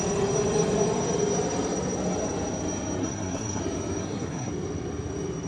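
Helicopter flying past: a steady rumble of rotor and engine with a high, constant turbine whine, slowly fading as it moves away.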